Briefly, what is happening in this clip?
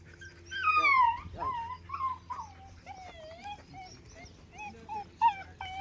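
Dog whining.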